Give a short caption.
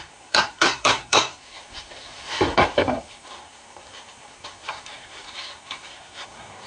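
A small hammer tapping a chisel to score the outline of a hinge recess in a hardwood cabinet frame.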